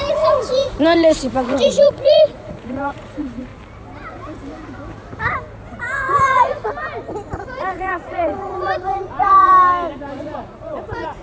Parc de Belleville, Rue des Couronnes, Paris, France - Parc de Belleville
recorded w/ Zoom H4n